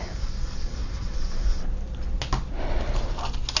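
Foam blending brush rubbing ink onto cardstock, a soft scratchy brushing, followed by a few light clicks and rustles of paper pieces being handled.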